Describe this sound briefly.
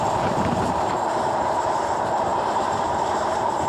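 Passenger train running steadily at speed, heard at an open carriage window: a continuous loud rush of wheels on rails, with a steady droning note over it.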